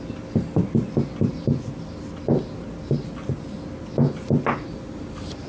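Soft knocks and taps of plastic toy dolls being hopped and set down on a cloth-covered table: a dozen or so short knocks in quick runs, the loudest about two and a half and four seconds in.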